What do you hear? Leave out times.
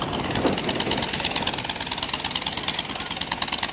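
Piston engines of vintage propeller warplanes running at taxi power at close range: a steady, dense clatter of engine firing.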